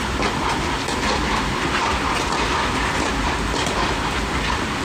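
Tennis ball being struck back and forth in a rally: sharp racket-on-ball pops a little more than a second apart, with fainter knocks between them.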